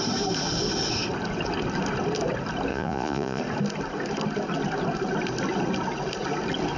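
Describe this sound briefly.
Underwater scuba breathing through a regulator.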